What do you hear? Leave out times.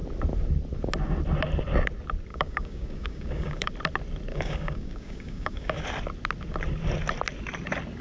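Footsteps in rubber boots on wet stones and shingle, with irregular clicks and knocks of stones shifting underfoot, over a low wind rumble on the microphone.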